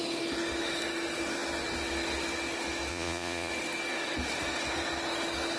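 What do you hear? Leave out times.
DeWalt 20V cordless vacuum running steadily, a constant motor whine over the rush of air, as it picks up scraped debris from the countertop, with a few small ticks along the way.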